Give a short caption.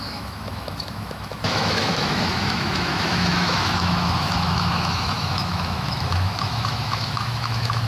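A Haflinger horse walking on gravel.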